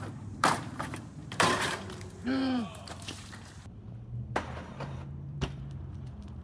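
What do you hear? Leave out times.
BMX bikes landing on and knocking against wooden benches during tricks: a run of separate sharp knocks and clacks, with short shouts between them.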